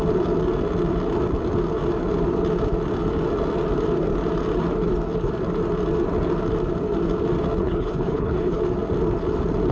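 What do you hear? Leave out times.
Steady rush of wind on a bike-mounted camera's microphone, mixed with the rumble of bicycle tyres rolling on the track surface, as a track bike rides at racing speed.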